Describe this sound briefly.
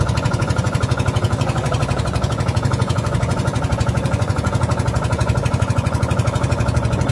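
Small engine aboard an outrigger boat running steadily and loudly at an even, idling speed, with no change in pace.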